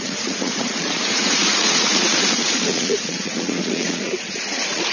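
Small sea waves lapping and washing in the shallows at the shore, with wind buffeting the microphone. The wash swells louder around two seconds in.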